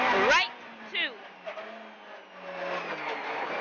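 Suzuki rally car's engine heard inside the cabin, revving hard and then cutting off sharply about half a second in as the driver lifts for a tight right-hand corner. It runs low and quieter through the bend, then the revs build again as the car accelerates out.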